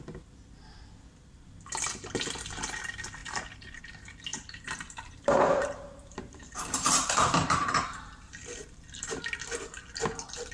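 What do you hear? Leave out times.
Juice dripping and splashing through a mesh strainer into a plastic pitcher, with a spoon clinking and scraping against the strainer and the pitcher. Sharp knocks stand out several times amid the softer sound of the liquid.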